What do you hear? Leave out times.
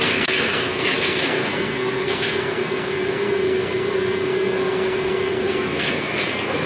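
Telehandler running with a steady droning hum as its boom reaches into a steel shipping container.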